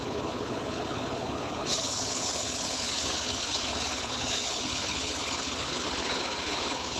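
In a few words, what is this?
sawmill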